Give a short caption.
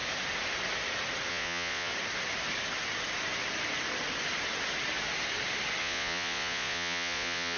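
Water falling steadily over an artificial rock garden waterfall and splashing into a shallow pool: a constant, even rush.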